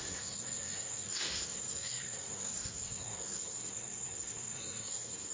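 A cricket trilling: one steady high-pitched note that pulses quickly and evenly. There is a short click a little under one and a half seconds in.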